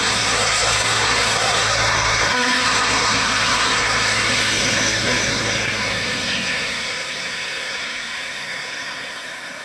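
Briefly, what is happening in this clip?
HD Helicopters HD 750 electric RC helicopter: the rotors and motor whine steadily as it comes in and lands.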